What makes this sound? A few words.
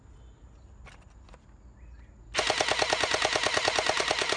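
toy gun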